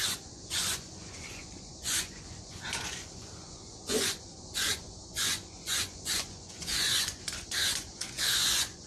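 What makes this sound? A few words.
spray can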